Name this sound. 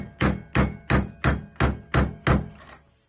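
hammer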